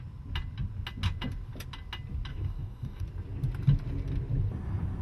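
Running noise inside a moving Twilight Express sleeper train: a steady low rumble with a run of sharp, irregular clicks in the first couple of seconds, and another train passing close alongside about four seconds in.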